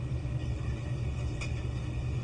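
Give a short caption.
Steady low hum with a few faint, scattered clicks.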